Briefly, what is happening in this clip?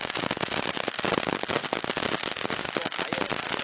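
Ground volcano fountain firework burning: a steady rush of sparks spraying out of the cone, thick with fast crackling, holding at an even level throughout.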